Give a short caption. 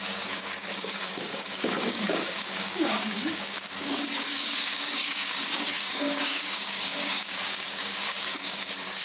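Hog plums and spices frying in hot oil in a cast-iron kadai, sizzling steadily.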